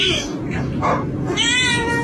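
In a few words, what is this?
cat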